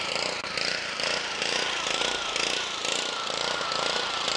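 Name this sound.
pressure washer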